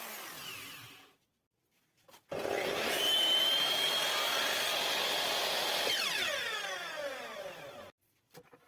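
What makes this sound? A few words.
jigsaw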